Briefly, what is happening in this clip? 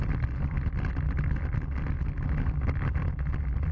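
Vehicle driving down a rough gravel road, heard from a microphone on its front bumper: a steady low rumble of tyre and road noise with wind on the microphone, and frequent small clicks of stones.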